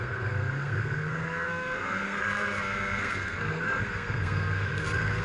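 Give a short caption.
Ski-Doo snowmobile engine running under way, its pitch rising and falling again and again as the throttle is worked, over a steady noisy rumble.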